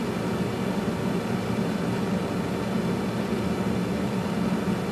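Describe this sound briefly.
A new aftermarket HVAC heater blower motor on a 1989 Buick LeSabre running at a steady speed, with a hum and a rush of air from the fan, smooth and with little vibration: the replacement motor works.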